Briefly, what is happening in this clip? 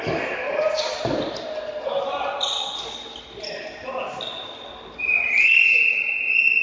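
Indoor floorball play in a large echoing gym hall: players calling and shouting, knocks of sticks and the plastic ball, and short high squeaks.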